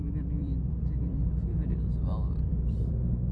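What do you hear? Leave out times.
Steady low engine and road rumble heard from inside a moving car's cabin, with a voice speaking indistinctly at times over it.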